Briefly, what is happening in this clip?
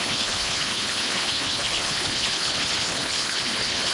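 Mountain waterfall cascading down a steep rock face and splashing onto loose rock, a steady rushing that holds at one level throughout.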